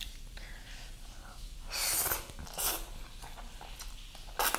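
A person breathing out heavily in a few hissing breaths: two about two and three seconds in, and a stronger one near the end.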